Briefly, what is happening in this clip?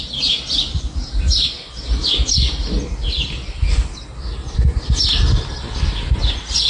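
Small birds chirping: many short, high chirps throughout.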